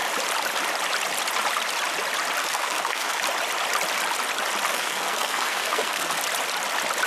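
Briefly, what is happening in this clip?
Creek flowing: a gentle, steady rush of water with no pauses or changes in level.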